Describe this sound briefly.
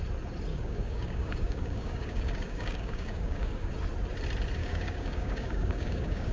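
Steady low wind rumble on the microphone of a bicycle being ridden, mixed with the hiss of its tyres on the road.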